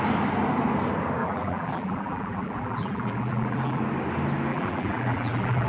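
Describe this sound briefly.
Street traffic.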